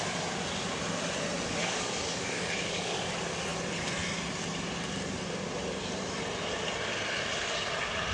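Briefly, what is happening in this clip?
Alsthom diesel-electric locomotive D.4118 hauling a train.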